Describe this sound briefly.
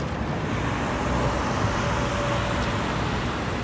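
City street traffic noise.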